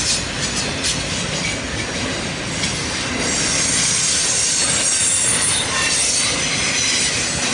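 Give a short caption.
Intermodal freight train rolling past, its flatcars loaded with highway trailers and containers: a steady rumble and clatter of steel wheels on rail with a few sharp clicks.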